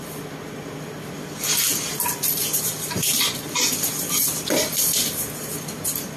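Pig-tailed macaques scuffling on a tiled floor as the big one lunges at a small leashed monkey: a run of scrapes, taps and knocks, the loudest a sharp knock about four and a half seconds in, over a steady low hum.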